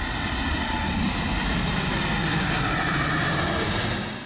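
Boeing 737-8 MAX airliner's twin CFM LEAP-1B turbofans flying low past. The jet noise rushes, with steady whining tones in it, and grows louder, then cuts off suddenly just before the end.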